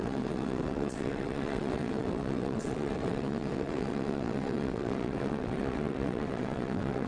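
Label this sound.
powder coating gun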